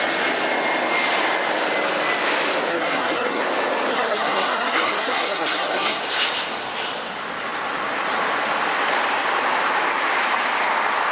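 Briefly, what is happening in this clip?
Jet airliner's engines running loud as it passes close, a dense steady rush with a thin whine that slowly falls in pitch.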